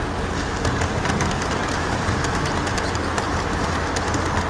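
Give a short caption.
HO scale model trains running on the layout's track: a steady rumble of motor and wheels with dense fine ticking.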